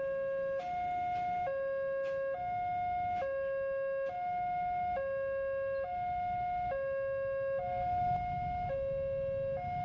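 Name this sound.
crossing alarm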